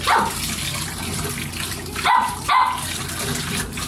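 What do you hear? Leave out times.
Tap water running steadily onto a fan guard being rinsed by hand, while a dog barks four short times, the last two loudest.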